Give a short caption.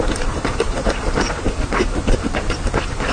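A person chewing a bite of braised oden egg with the mouth closed: soft, irregular wet mouth clicks and smacks, picked up close on clip-on microphones.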